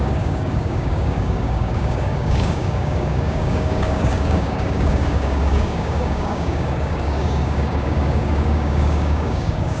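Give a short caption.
Scania L94UB single-decker bus's five-cylinder diesel engine under way, heard from inside the rear of the saloon.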